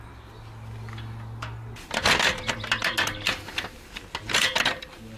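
Aluminium roof ladder parts clicking and rattling as they are handled: quick clusters of sharp metal clacks starting about two seconds in, with a last burst near the end.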